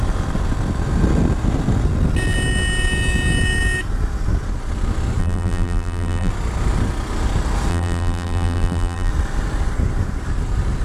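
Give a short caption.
Motorcycle riding along a winding road: a steady low wind-and-engine rumble.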